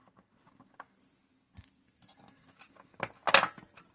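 Dry-cell batteries being worked loose and pulled out of a portable radio's plastic battery compartment: light scattered clicks and scrapes, then a louder clatter of knocks about three seconds in.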